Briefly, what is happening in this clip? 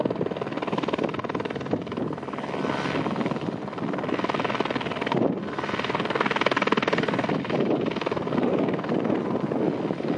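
Airbus AS350 Squirrel single-turbine helicopter hovering close by: its main rotor beats steadily over the engine's running noise.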